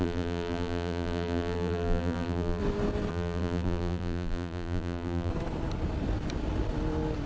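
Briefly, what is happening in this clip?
Kawasaki ZX-10R inline-four running through an aftermarket exhaust, heard from the rider's seat while riding, over heavy wind rush.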